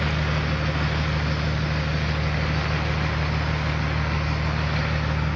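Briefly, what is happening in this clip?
Steady heavy rain falling and pattering on an umbrella held overhead, with wind buffeting the microphone.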